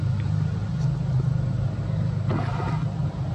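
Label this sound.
monkey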